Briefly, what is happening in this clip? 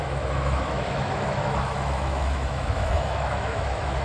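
Cessna 208B Grand Caravan's PT6A turboprop engine running as the aircraft rolls along the runway, a steady drone that grows gradually louder.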